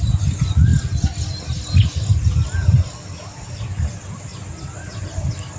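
Rural outdoor ambience: a few faint bird chirps and a steady high insect buzz. Irregular low rumbling on the phone's microphone runs through about the first three seconds.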